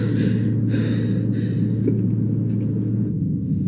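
A quiet, steady low hum of room tone. Faint breathy sobbing sounds over it in the first second and a half, and the hum changes about three seconds in, where the scene cuts.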